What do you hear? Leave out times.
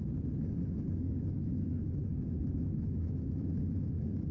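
Steady, loud low rumble inside the cabin of an Airbus A321 in flight: engine and airflow noise heard through the fuselage at a window seat.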